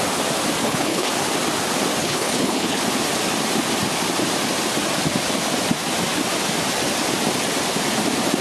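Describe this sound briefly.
A small woodland stream in spate, its fast, muddy floodwater rushing and churning over rocks in a loud, steady rush.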